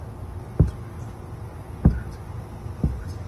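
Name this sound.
marker tapping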